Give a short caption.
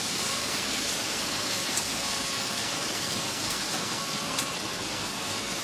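Plasser & Theurer PM 1000 URM formation rehabilitation machine at work: a steady, loud din of its machinery and conveyors moving ballast and gravel, over which runs a steady whine that dips slightly in pitch now and then.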